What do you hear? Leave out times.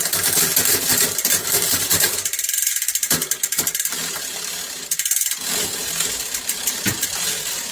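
Bicycle drivetrain turning in a workstand: the chain runs over the spinning rear cassette and through a Rotor hydraulic rear derailleur, with a rapid ratcheting click.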